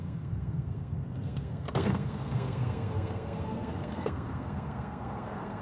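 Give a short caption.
Inside a car rolling slowly: a steady low engine and road rumble.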